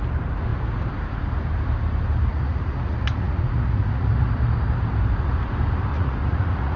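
Steady low rumble of road traffic, with one sharp click about three seconds in.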